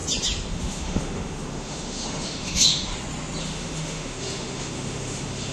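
Small birds chirping a few times, the loudest chirp about three seconds in, over faint street ambience with a low steady hum.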